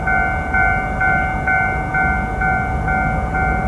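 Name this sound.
crossing bell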